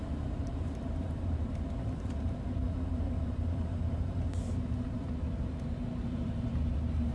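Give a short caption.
Engine drone and road noise inside a Ford F-150 pickup's cabin while driving.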